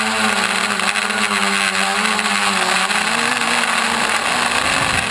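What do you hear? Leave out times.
Quadcopter's four 950 kV brushless motors and propellers whining, the pitch rising and falling with throttle through acro manoeuvres.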